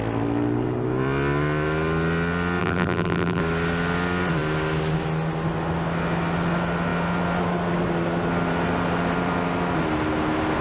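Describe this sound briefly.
Onboard sound of a 450 cc single-cylinder racing motorcycle at race pace.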